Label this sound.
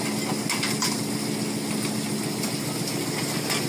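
line hauler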